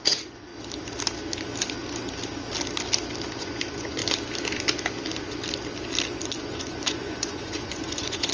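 Clear hard-plastic Ultra PRO One Touch card holders and their plastic wrapping being handled: a run of light plastic clicks and ticks with some crinkling, over a steady low background hum.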